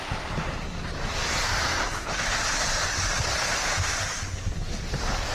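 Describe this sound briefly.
Wind buffeting the microphone over the hiss of sliding and scraping on packed snow.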